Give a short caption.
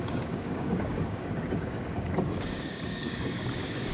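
Steady wind and water noise around a small boat.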